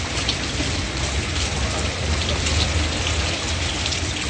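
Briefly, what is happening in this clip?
Steady rain falling on broad garden leaves, an even hiss of drops with a low rumble underneath.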